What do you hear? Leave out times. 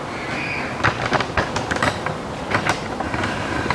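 Work noise around a bare engine on a stand: scattered light clicks and knocks.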